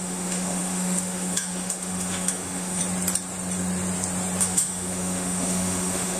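Sliced onions sizzling in hot oil in a pot while a wooden spoon scrapes ginger-garlic paste out of a glass bowl and stirs it in, with scattered knocks of spoon against bowl and pot. A steady low hum runs underneath.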